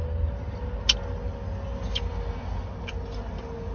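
Mouth sounds of someone eating crispy fried chicken: a handful of sharp crunchy clicks about a second apart, over a steady low rumble with a faint hum from the car.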